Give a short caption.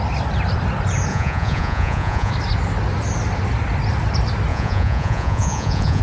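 Steady wind noise on the microphone with a low rumble and hiss.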